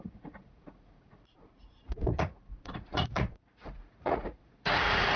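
Sharp clicks and knocks of metal locking clamps and plywood being handled and set on a table saw fence, several in a row. About four and a half seconds in, a loud steady rushing noise starts suddenly.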